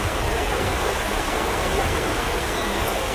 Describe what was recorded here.
Bernardinai garden, standing at river...